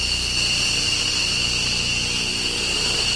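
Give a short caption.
F-15 fighter jet engines idling on the ramp: a steady high-pitched whine over a low hum.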